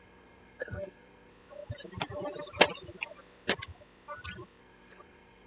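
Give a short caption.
Marker bowling pins on a string pinsetter being lifted to reset, clicking and knocking against one another.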